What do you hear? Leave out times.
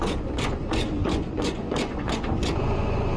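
Ratchet binder on a tie-down chain being cranked to slacken it.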